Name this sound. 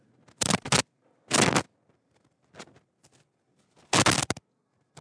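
scraping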